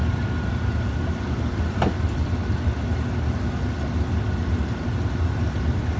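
Steady low hum and hiss of running aquarium equipment, pumps and aeration in a fish room full of tanks, with a faint steady tone over it. A single sharp click about two seconds in.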